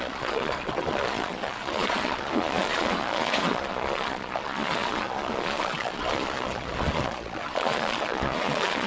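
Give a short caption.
Shallow seawater sloshing and splashing in uneven surges as someone wades through it, mixed with wind on the microphone.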